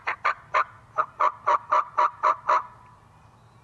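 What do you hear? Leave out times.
Wild turkey calling.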